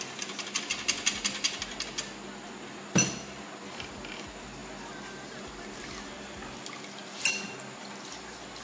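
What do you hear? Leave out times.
Blended soaked-rice liquid being poured and strained through a mesh sieve into a bowl while a spoon stirs and scrapes the pulp in the sieve.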